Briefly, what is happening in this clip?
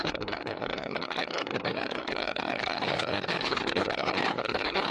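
Steady loud rushing noise of travel at speed, wind over the action camera's microphone.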